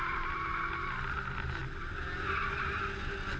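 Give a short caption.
Race-prepared car driven hard on a tarmac track, heard from outside beside the rear wheel: the engine revs up and down through the gears while the tyres squeal in several long stretches through the corners, over a low wind rumble on the microphone.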